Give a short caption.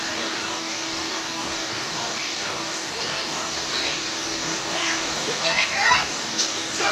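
Steady rushing wind noise on the ride-mounted camera's microphone as the slingshot capsule hangs and is lowered.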